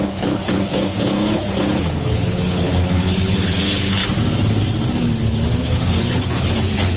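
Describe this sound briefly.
Several stock compact cars' engines revving up and down at once in a demolition derby, their pitches rising and falling independently, with sharp bangs of cars smashing into each other at intervals.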